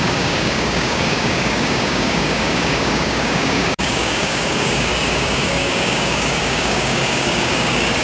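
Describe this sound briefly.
Steady, even rushing noise of a large hotel atrium with an indoor rock stream and water feature running.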